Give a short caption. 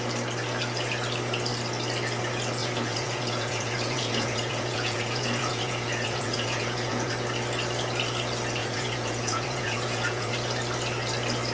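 Saltwater aquarium's running water, a steady trickle and splash with fine crackle over a low, steady hum.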